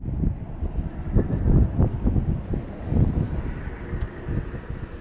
Sound effects > Vehicles
A bus passes by
bus, bus-stop, Passing